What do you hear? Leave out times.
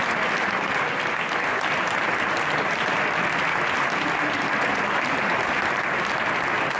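Audience applauding steadily, a dense continuous clapping that holds at an even level.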